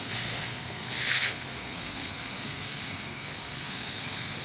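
Compressed-air paint spray gun hissing steadily, with a louder spray burst about a second in.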